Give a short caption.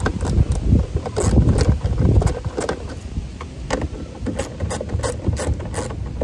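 Hand ratchet with a 10 mm socket clicking in short, irregular runs as the side mirror's mounting nuts are run down inside the door.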